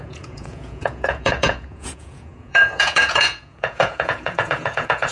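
A spoon clinking and scraping against a bowl and a glass baking dish as sauce is poured and scraped out: a few scattered clinks, a cluster of loud ringing clinks a little past halfway, then a fast even run of light taps, several a second.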